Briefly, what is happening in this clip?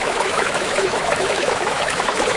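River water rushing and trickling around a boat's hull: a steady, crackling wash with no speech.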